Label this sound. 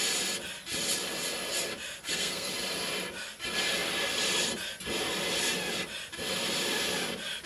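scraping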